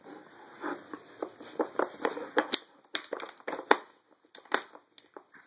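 A dog pawing and nosing at a wooden Dog Fighter puzzle toy: an irregular run of light wooden clicks and knocks from the pegs and board, the sharpest about three and a half seconds in.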